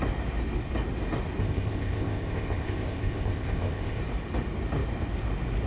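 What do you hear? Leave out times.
Tobu Tojo Line electric train moving through a station.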